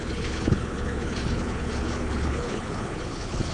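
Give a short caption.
Heavy diesel truck engine running steadily while the dump truck's hydraulic tipper bed rises, with a few sharp clicks or knocks along the way.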